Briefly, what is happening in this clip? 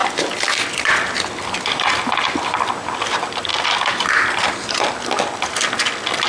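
Dogs crunching dry kibble and pushing it around in their food bowls: a run of irregular crisp crunches and clicks.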